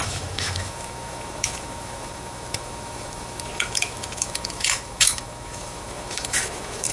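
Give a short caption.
Bent-tip metal tweezers scraping and picking caked dried dirt off a rusty metal model truck part, a run of sharp scratches and clicks.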